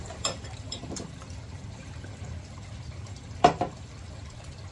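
Sounds of eating and drinking at a table: a few light clicks of forks and plastic cups over a low steady background rumble, with a sharper double clink about three and a half seconds in.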